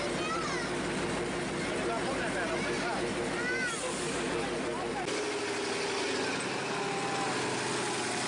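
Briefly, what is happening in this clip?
A World War II tank's engine running as it moves slowly past close by, a deep steady drone under crowd chatter.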